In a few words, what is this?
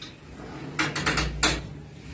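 oven door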